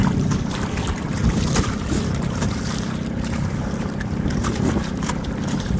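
Wind buffeting the microphone on a small sailing dinghy, with water washing against the boat, steady throughout with a few faint knocks.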